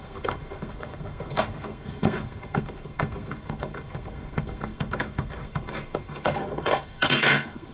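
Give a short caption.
Irregular small clicks, taps and scrapes of a rubber foot strip being pressed by hand into the channel of an HP 15 laptop's plastic bottom case.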